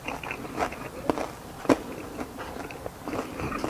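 A person chewing a mouthful of crisp grilled baguette topped with baked minced beef and cheese: faint, irregular crunching of the crusty bread.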